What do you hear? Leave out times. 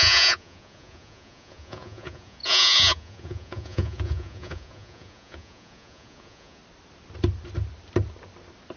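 Barn owl chicks giving their rasping, hissing begging calls, the 'snore' typical of hungry nestlings.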